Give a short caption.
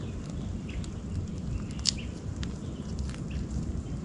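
Small wood campfire crackling with scattered clicks and snaps, over a low steady rumble.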